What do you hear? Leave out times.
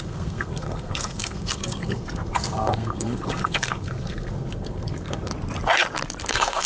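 A fishing net being hauled by hand over the side of a small wooden outrigger boat: scattered clicks and knocks of the net against the hull over a steady low wash of water and wind.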